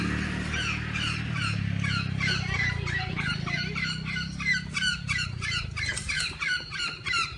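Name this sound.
bird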